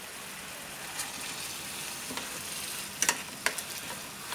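Beef and bell pepper chunks sizzling in hot oil in a wok over a fairly high flame, a steady hiss. Sharp clicks of chopsticks against the pan as they stir, the loudest a quick pair about three seconds in.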